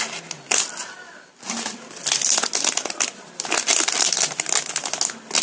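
Plastic packaging and bubble wrap crinkling and rustling as they are handled and opened: a short crackle under a second in, then heavier bursts of crinkling from about two seconds in, with another run near the end.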